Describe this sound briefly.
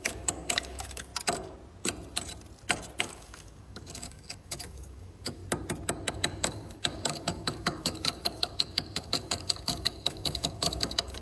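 Thick freezer frost being scraped: crisp crunching scrapes.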